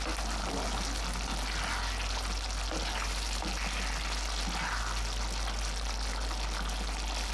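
Thick paneer masala gravy bubbling and sizzling in a pan as a spatula stirs it, with several light scrapes and taps of the spatula against the pan over the first half.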